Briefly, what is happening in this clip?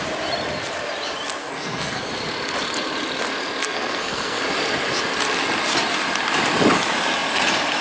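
2005 Iveco Acco garbage truck's diesel engine running as it drives off down the street.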